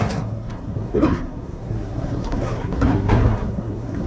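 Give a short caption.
Dishes and pots clattering at a commercial kitchen sink.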